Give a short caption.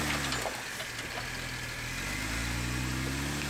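Jeep JK Wrangler Unlimited engine revving up and falling back again and again as it crawls up a rocky ledge with its differential lockers engaged, the tyres crunching over rock.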